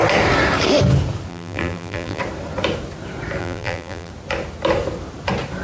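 Irregular light clicks and ticks of a small screwdriver working the terminal screws of an electric water heater's thermostat, loosening its wires.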